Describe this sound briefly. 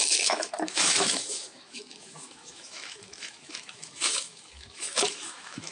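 Handling noises from picking up litter.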